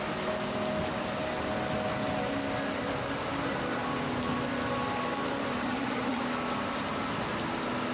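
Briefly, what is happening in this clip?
Steady rain falling, an even hiss of drops.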